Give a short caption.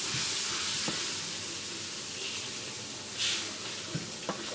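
A steady hiss, with a few soft knocks as silicone cups of steamed banana cake are set down one by one on a plastic tray.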